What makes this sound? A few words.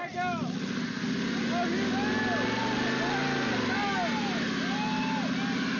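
truck burnout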